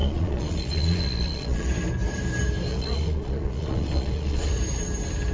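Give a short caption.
Enoden electric train running on curving track: a steady low rumble.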